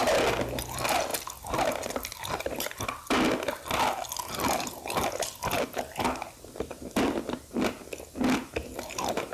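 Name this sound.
chalk chewing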